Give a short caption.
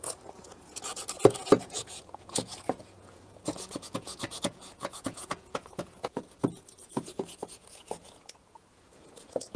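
A kitchen knife slicing and scraping through raw stingray flesh and cartilage on a wooden cutting board, in stretches of scraping broken by many short, sharp knocks and clicks of the blade.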